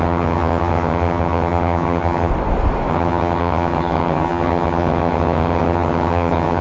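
Steady rushing of ocean surf, mixed with a heavy low rumble of wind on the microphone.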